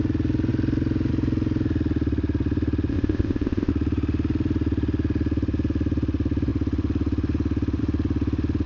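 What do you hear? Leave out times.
Yamaha Raptor 700 quad's single-cylinder four-stroke engine idling steadily while the quad stands still.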